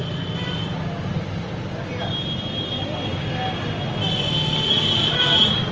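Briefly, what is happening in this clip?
Vehicle horns honking again and again in busy street traffic.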